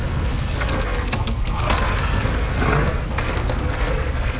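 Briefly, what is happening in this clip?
Mountain bike ridden down a rough dirt trail: steady wind rumble on the microphone, with the bike clattering and knocking over bumps.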